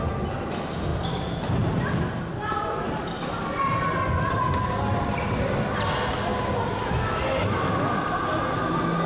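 Badminton doubles rally on a wooden indoor court: sharp racket strikes on the shuttlecock and squeaking shoes, with voices and play from other courts echoing around a large sports hall.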